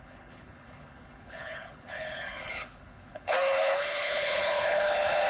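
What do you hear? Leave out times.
Handheld powered strapping tool on a plastic strap.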